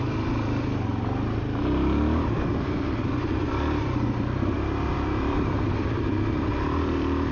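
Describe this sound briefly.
Suzuki DR-Z400 dual-sport motorcycle's single-cylinder four-stroke engine running while riding, its note rising and falling with the throttle.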